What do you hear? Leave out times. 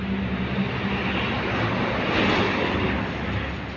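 A passing motor vehicle.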